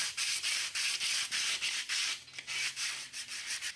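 Sandpaper on a wooden hand block rubbing over primed steel of a rear axle housing in quick back-and-forth strokes, a scratchy hiss that eases off near the end. The primer is being sanded down until bare metal starts to show, leaving primer filling the rust pits.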